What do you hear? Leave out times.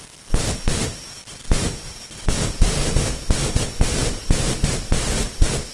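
Hands rubbing and smoothing hair close to the microphone, with sharp clicks from the metal hair clips holding the wrap.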